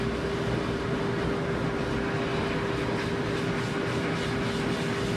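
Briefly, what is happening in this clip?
Pet blow dryer running steadily, air rushing out of its hose nozzle over a constant motor hum.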